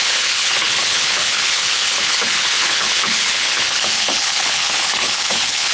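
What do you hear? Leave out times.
Meat and vegetables sizzling loudly in a hot nonstick frying pan, a dense steady frying hiss, with a few clicks of the spatula stirring.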